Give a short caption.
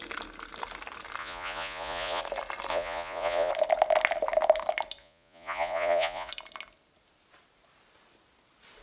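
Water poured into a glass measuring jug of agar powder.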